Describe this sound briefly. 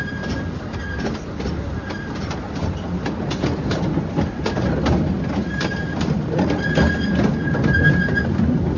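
Taipingshan forest railway's small 'bong-bong' train running, with a low rumble and clicking from the wheels on the rails.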